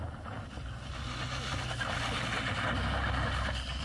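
Vehicle engine running steadily with a low hum and a rushing noise, growing louder until near the end.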